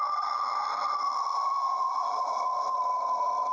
Speech > Solo speech
ryk - scream
recorded at mobil phone
phone, scream, voice